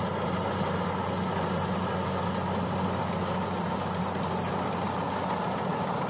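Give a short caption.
Kubota DC-60 rice combine harvester's diesel engine running steadily under load while the machine cuts and threshes rice.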